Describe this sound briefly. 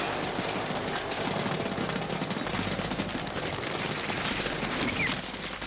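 Film soundtrack of a sustained firefight: rapid automatic gunfire and explosions, with bullets striking and shattering a window.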